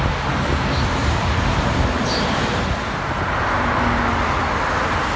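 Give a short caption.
Freight train of autorack cars rolling past: a steady low rumble of steel wheels on rails, with wind noise on the microphone and a few faint high squeaks.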